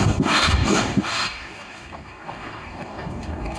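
Rhythmic rasping strokes, about two or three a second, that stop about a second in, leaving a faint outdoor hush with a few light ticks.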